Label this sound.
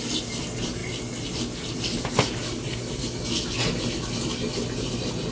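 faucet water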